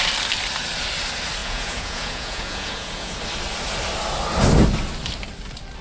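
Heaped safety matches burning fast in a tall flame with a steady rushing noise; about three-quarters of the way through a second heap flares up in a louder whoosh, then the fire dies down with a few small crackles.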